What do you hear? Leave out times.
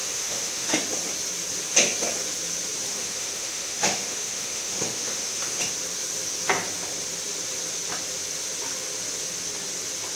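Chopped pork sizzling in a hot wok, a steady hiss that slowly dies down.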